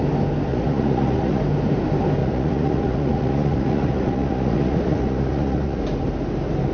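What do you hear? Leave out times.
Stockholm Metro C14 train running through a tunnel, heard from inside the carriage: a steady rumble of wheels on rails.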